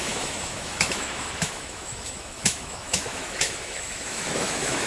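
A string of sharp clicks or snaps, roughly one a second and irregular, over a thin steady high tone and faint hiss; near the end a wash of surf noise swells up.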